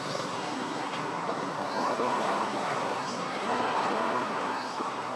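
Outdoor ambience: a steady rushing noise that swells about halfway through and eases again, with a short rising chirp repeated about every second and a half.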